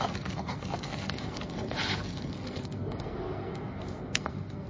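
Fingers rubbing and scratching over the fabric mesh grille of an Asaki APS-4015 portable Bluetooth speaker, a rustle full of small scratchy clicks that eases off after about three seconds. A single sharp click follows as a button on top of the speaker is pressed.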